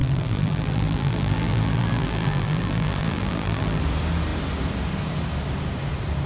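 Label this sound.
motorcycle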